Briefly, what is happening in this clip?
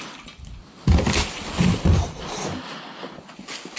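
Plastic wrap and bubble wrap crinkling and being crumpled by hand, with cardboard packaging handled.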